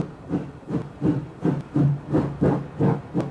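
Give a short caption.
Steam locomotive pulling away.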